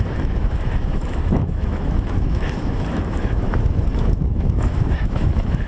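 Heavy wind rumble on an action camera's microphone during a mountain-bike ride, with a few sharp clicks and rattles from the bike over rough trail.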